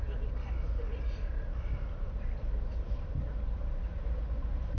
frankfurt/oder, holzmarkt: river bank - the city, the country & me: ambience at the oder river
ambience at the oder river
the city, the country & me: september 27, 2014